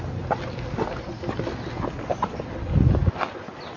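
Footsteps on a concrete sidewalk, irregular light taps about two a second, with a brief low rumble about three seconds in.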